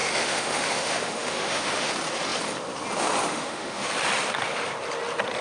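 Wind buffeting the camera's microphone, a rushing noise that swells and eases, with a couple of faint clicks near the end.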